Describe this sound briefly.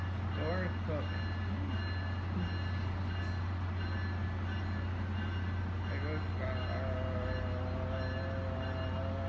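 Tri-Rail diesel commuter train running at the platform with a steady low engine drone and a faint, evenly repeating high beep.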